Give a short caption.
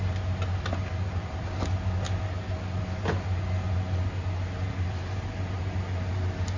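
Steady low hum of running commercial kitchen machinery, with scattered clinks and knocks from a metal pizza pan and a cardboard pizza box being handled.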